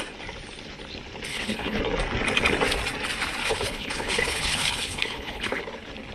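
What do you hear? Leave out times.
Mountain bike tyres rolling and swishing through dry meadow grass and fallen leaves, a rustling, crackly noise that swells and fades in uneven waves.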